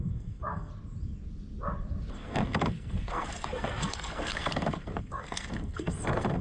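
Small hooked bass thrashing and splashing at the water's surface beside a kayak as it is reeled in and lifted out. A busy run of sharp, irregular splashes begins about two seconds in.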